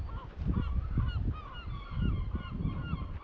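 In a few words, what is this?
bird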